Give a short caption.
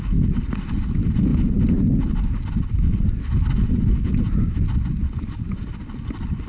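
Mountain bike riding over a rocky, stony trail: tyres knocking and crunching over loose stones and the bike rattling with each impact, over a steady low rumble.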